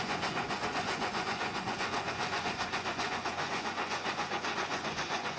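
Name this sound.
steam locomotive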